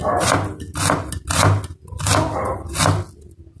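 Kitchen knife slicing a red onion on a wooden cutting board: five sharp chopping strokes, about one every two-thirds of a second, each knocking on the board, stopping a little past three seconds in.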